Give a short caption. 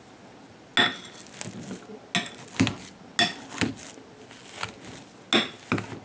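Metal wire potato masher mashing boiled potatoes in a glass bowl.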